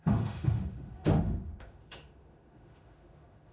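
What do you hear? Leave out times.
Sheet-metal ductwork being handled and shifted in a wall cavity.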